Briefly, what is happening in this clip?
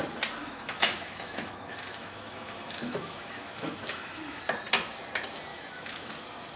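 Torque wrench set to 84 foot-pounds ratcheting on the wheel's lug nuts as they are tightened: irregular metallic clicks.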